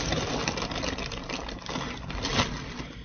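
Close rustling and light clattering of things being handled, a rapid, uneven run of small clicks and scrapes.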